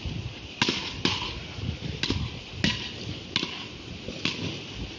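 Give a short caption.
Beach paddle rackets hitting a small ball in rallies.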